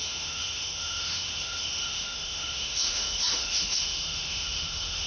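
Crickets chirping steadily in a quiet night-time ambience, with a few short clicks about two and a half to three and a half seconds in.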